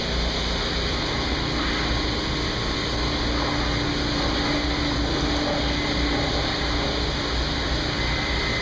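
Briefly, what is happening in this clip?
E/One one-horsepower grinder pump running submerged in a water tank, a steady whir, its grinder working on a cotton T-shirt.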